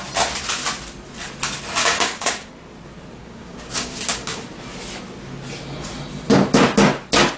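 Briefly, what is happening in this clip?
Claw hammer striking a flat-pack wooden drawer under assembly: about seven quick bursts of several sharp blows each, with short pauses between bursts.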